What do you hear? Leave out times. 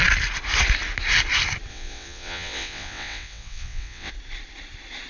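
A rider sliding down a groomed slope, with the steady rush of snow under the rider and wind buffeting the microphone.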